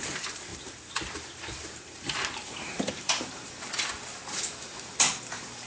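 Footsteps of two people walking through a house, with scattered light knocks and clicks about once or twice a second and a sharper click about five seconds in.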